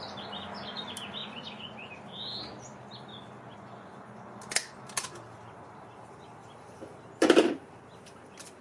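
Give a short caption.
A small bird chirping a quick run of short notes in the background, over a steady low hum.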